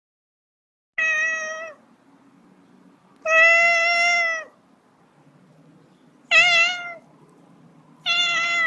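Domestic cat meowing four times: long, even-pitched meows a second or two apart, the third one shorter and wavering. A faint low background noise runs between the meows.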